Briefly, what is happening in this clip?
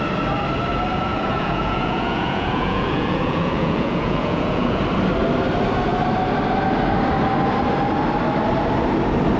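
Metro train running, heard from on board.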